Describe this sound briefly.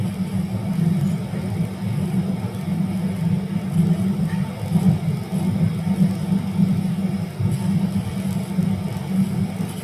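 Steady low rumble of background noise with no speech, flickering slightly in level throughout.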